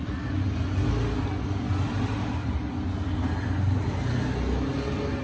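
Steady low rumbling background noise, like a motor or traffic, that cuts off abruptly near the end.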